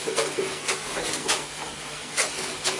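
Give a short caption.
Felt whiteboard eraser being rubbed across a whiteboard: a quick, irregular run of short squeaks and scrubbing strokes.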